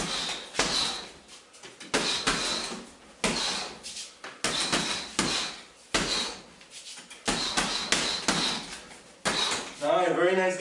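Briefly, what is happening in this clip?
Gloved punches and elbow strikes landing on a hanging heavy bag: rapid combinations of heavy thuds in bursts of several hits, with short pauses between the bursts.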